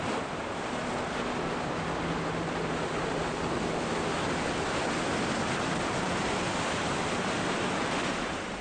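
Rushing water and spray from a large sportfishing yacht's hull running at speed through the inlet, swelling to a peak and falling away near the end.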